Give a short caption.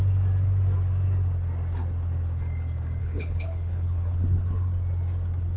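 Side-by-side utility vehicle's engine running steadily, a low even drone.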